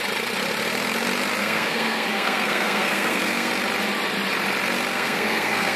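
HMT 3522 tractor's diesel engine running steadily as the tractor, front wheels lifted, works against a bank it cannot climb.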